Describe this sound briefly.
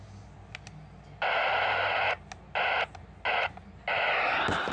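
Eton Zoneguard weather radio's speaker hissing with static, no station coming in. A few faint clicks of its buttons come first.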